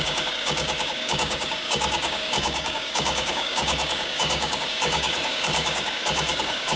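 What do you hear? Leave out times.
Brown & Sharpe No. 2 universal milling machine face-milling cast iron with a 5-inch carbide-tipped shell mill at about 95 RPM under 1.5 in/min power feed. The inserts chatter steadily through the cut.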